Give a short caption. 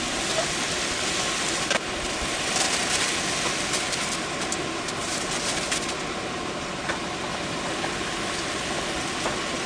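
Yakisoba noodles and vegetables frying in two pans, with a steady hum throughout and scattered sharp clicks of chopsticks and a spatula against the pans.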